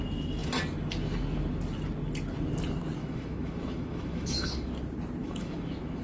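Eating by hand: chewing, with fingers squishing through curry and picking up chicken pieces, giving scattered small clicks and one sharp click about a second in, over a steady low hum.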